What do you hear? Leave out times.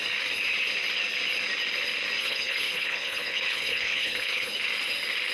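Night-time rainforest insect chorus: a steady high-pitched buzzing and trilling of many insects.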